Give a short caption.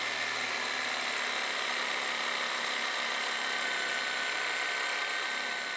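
Corded electric drill drilling into a wooden post: a couple of short blips.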